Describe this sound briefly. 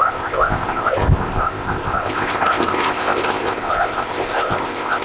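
Kayak paddle strokes dipping and splashing in slow river water.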